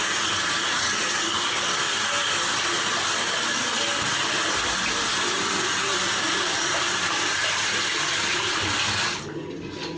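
Bathroom sink tap running steadily while a soapy washcloth is rinsed under it; the water is shut off suddenly about nine seconds in, leaving a few faint clicks.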